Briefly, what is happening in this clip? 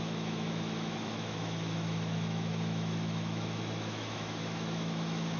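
Cessna 310's twin six-cylinder piston engines and propellers droning steadily, heard inside the cabin with airflow noise, on final approach to land.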